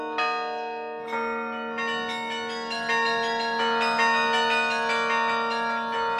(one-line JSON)
{"title": "Lieu-dit Les Pres Du Roy, Le Quesnoy, France - Le Quesnoy - Carillon", "date": "2020-06-14 10:00:00", "description": "Le Quesnoy - Carillon\nMaître carillonneur : Mr Charles Dairay", "latitude": "50.25", "longitude": "3.64", "altitude": "132", "timezone": "Europe/Paris"}